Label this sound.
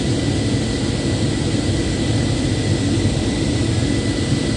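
machinery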